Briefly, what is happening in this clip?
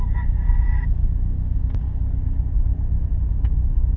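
Ford Sierra Sapphire RS Cosworth's turbocharged four-cylinder engine idling steadily with the car standing still, a deep, even rumble heard from inside the cabin.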